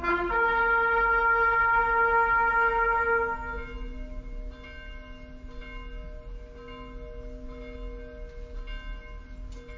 Court-St.-Étienne, Belgique - Franco-Belge Ceremony
A ceremony called Franco-Belge (France-Belgium), honoring the memory of the Bruile-Saint-Amand French fighters deceased at Court-St-Etienne. Fanfare is playing Brabançonne and Marseillaise, the two hymns.
Court-St.-Étienne, Belgium, 19 May